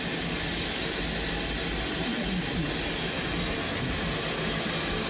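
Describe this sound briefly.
Steady hiss of steam from GWR Grange class 4-6-0 steam locomotive No. 6880 Betton Grange.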